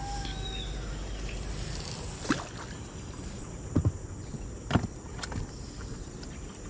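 A few sharp knocks and clicks from fishing rods and reels being handled in an inflatable boat, over a low steady rumble.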